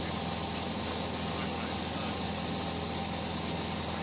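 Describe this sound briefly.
Single-engine light aircraft's engine and propeller droning steadily, heard from inside the cockpit in flight.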